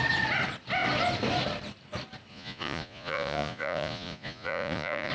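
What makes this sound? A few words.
dog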